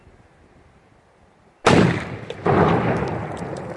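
A pyrotechnic charge set in a pumpkin goes off in one sudden, loud blast about two seconds in, blowing the pumpkin apart. Under a second later comes a longer rush of noise that slowly fades.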